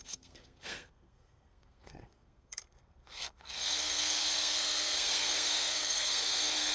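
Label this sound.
hammer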